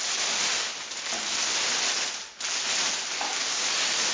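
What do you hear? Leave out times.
Thin plastic sheeting crinkling and rustling as it is pulled and smoothed by hand over a motorcycle fuel tank.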